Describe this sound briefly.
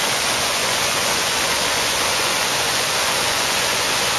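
Steady rushing splash of fountain water jets falling into a pool, an even hiss with no breaks.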